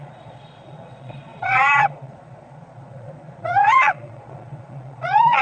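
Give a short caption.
Baby long-tailed macaque crying.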